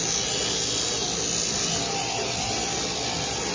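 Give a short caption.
Electric sheep-shearing handpiece running steadily as its cutter works through a ram's fleece.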